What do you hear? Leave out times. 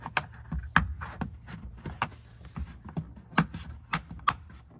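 Irregular plastic clicks and knocks from snapping a trim cover into the cargo-area panel and handling the plastic parts.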